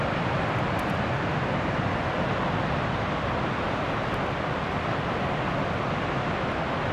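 Niagara's Horseshoe Falls: a huge volume of water pouring over the brink and crashing into the gorge, a loud, steady rushing with a deep rumble under it.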